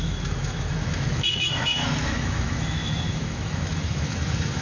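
Steady low rumble of street traffic and vehicle engines, with a short high-pitched beep, like a horn toot, about one and a half seconds in.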